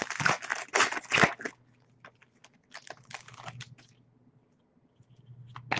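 Foil trading-card pack being torn open, its wrapper crinkling and crackling in dense bursts for the first two seconds. Softer crinkling follows about three seconds in, with a few light clicks near the end.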